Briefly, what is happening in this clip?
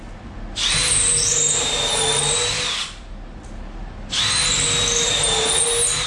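Cordless drill driving screws into a wooden board on the wall.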